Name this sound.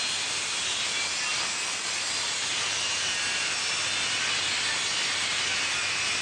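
table saw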